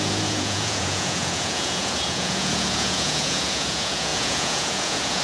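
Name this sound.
rain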